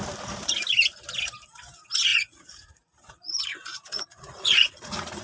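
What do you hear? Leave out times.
Small parrots chirping in many short, high calls.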